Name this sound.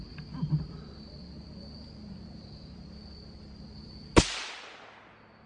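rifle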